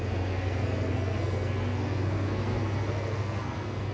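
GWR Class 43 HST diesel power car passing close by and moving away along the platform: a loud, steady, deep engine drone over the rumble of the train.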